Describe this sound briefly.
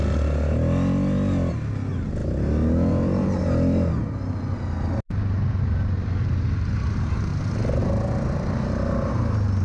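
ATV engines.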